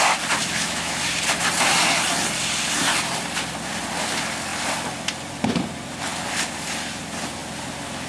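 A burning car being hosed down: a loud steady hiss of the water stream and flames, with scattered sharp pops and crackles from the fire and a steady low hum underneath.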